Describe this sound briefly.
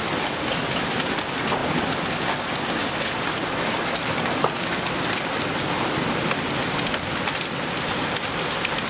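Heavy rain mixed with small hail beating on concrete and bare ground: a steady hiss thick with fine ticking impacts.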